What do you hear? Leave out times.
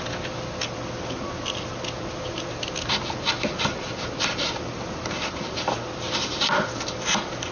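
Small knife chopping a tiny carrot on a miniature wooden cutting board.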